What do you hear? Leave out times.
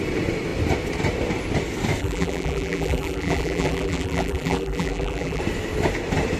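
Passenger express train rolling along the rails, a continuous rumble with many short irregular clicks from the wheels over the track.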